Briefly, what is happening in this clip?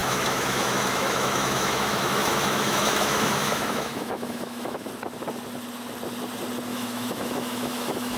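Outboard-powered Fjordling 17 powerboats running at speed.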